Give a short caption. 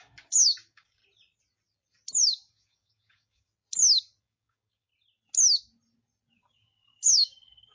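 Female white-eye (pleci) calling.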